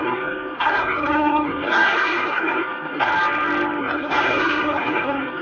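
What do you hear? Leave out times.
Church bell swung full-circle (rung 'a slancio').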